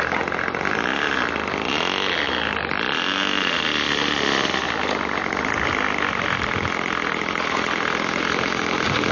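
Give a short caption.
Model airplane's O.S. 30 two-stroke glow engine running at low throttle as the plane taxis, with a buzzy, chainsaw-like tone.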